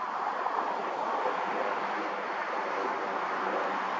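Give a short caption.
Jet airliner's engines during landing.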